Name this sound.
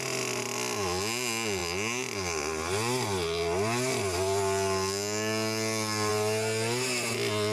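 motorcycle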